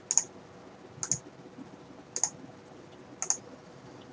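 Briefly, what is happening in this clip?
Computer mouse clicking.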